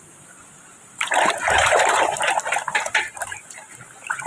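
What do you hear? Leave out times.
Hand swishing a toy through a metal basin of muddy water, splashing and sloshing.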